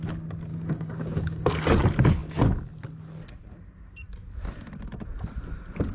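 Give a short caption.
Paddling a plastic sit-on-top kayak: the paddle blades dip and splash in calm water.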